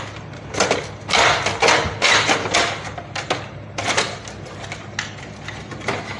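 Hard plastic clicks, knocks and rattles of a wall-mounted split air conditioner's casing and louvers being handled as a hidden camera is dragged out of it. The clicks come irregularly, some in quick clusters.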